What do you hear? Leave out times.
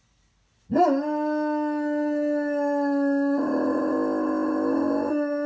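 A dog howling: several long, drawn-out howls, each trailing off in a falling waver, with short pauses between them.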